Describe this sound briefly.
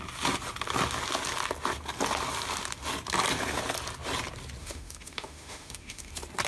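Hands pressing and squeezing a crumbly, foamy blue mass, which crunches and crackles as it breaks apart.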